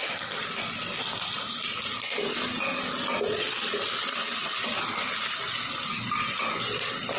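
Shallots and curry leaves sizzling in hot oil in a pot, stirred with a wooden spatula, with a few sharp clicks over the steady hiss.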